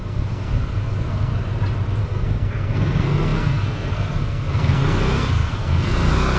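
A car passing in the street: its tyre and engine noise swells from about two seconds in and is loudest near the end, over a steady low rumble.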